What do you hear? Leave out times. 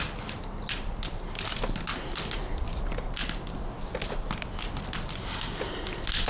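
Thin metal wire being drawn through and wrapped around a whole raw lamb carcass to truss it, giving irregular sharp clicks and scrapes along with soft handling of the meat.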